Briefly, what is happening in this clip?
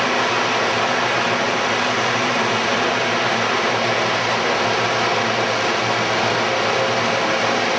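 Steady, even rushing noise with no speech.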